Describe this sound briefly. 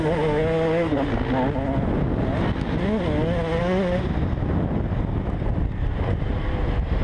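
KTM 150 XC two-stroke motocross engine under riding load, the revs climbing and dropping again and again as the throttle is worked and gears change.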